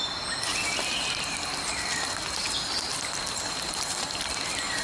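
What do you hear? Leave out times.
Rainforest ambience.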